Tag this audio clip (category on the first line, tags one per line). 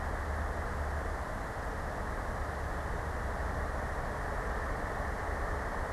Soundscapes > Nature
natural-soundscape
meadow
field-recording
raspberry-pi
alice-holt-forest
phenological-recording
nature
soundscape